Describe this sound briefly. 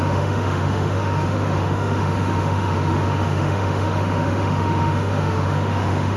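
Farm tractor engine running steadily while pulling a disc harrow through a field, heard from the driver's seat. A low drone is joined by a steady higher whine.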